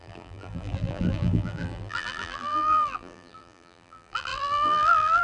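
A young goat kid bleating twice: a short, high call about two seconds in, then a longer, louder, steady call about two seconds later.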